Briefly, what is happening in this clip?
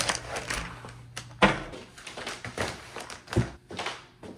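Cardboard box and brown paper mailers handled and set down on a table: paper rustling and crinkling with several knocks.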